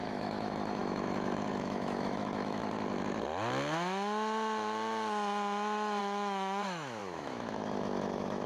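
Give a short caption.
Stihl MS 200T top-handle two-stroke chainsaw idling.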